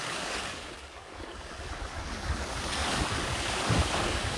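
Wind buffeting the microphone over the rush of the sea aboard a small sailboat under way. The rush eases a little about a second in, then builds again.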